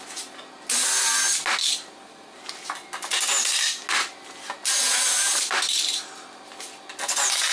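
Cordless Makita drill-driver run in four short bursts, each under a second, biting into an MDF panel as the box is fastened together.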